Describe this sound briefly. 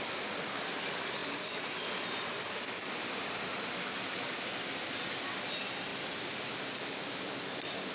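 Steady rushing of a rainforest creek's waterfall.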